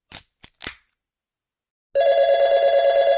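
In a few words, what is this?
telephone ring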